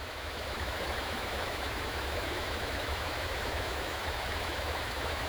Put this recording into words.
The sound of water streams, Birds singing